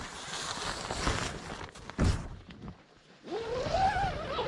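Rustling and shuffling of tent fabric as someone moves about and climbs in at the tent door, with a single dull thump about halfway through. Near the end comes a drawn-out wordless vocal sound that rises and then falls in pitch.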